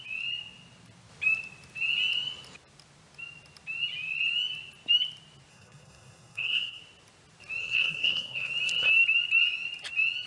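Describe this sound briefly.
Spring peepers calling.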